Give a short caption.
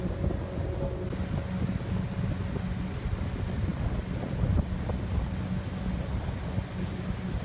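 Pontoon boat underway: its motor runs steadily under heavy wind buffeting on the microphone.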